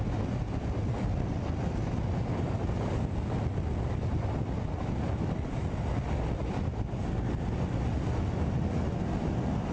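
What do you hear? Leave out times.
Wind rushing over the microphone at highway speed, with a Yamaha MT-07's parallel-twin engine running underneath in high gear.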